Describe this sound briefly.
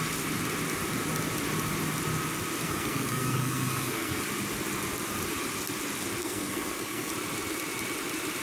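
Sliced duck meat sizzling on a griddle pan over a portable gas stove, a steady hiss that turns crisper.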